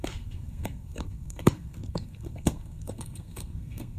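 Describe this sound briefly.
Kitten gnawing on a small green toy: faint, irregular clicks and crunches.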